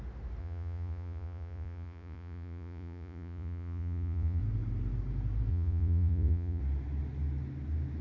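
Low engine rumble of a motor vehicle close by, swelling louder about halfway through and easing near the end, as a car passes.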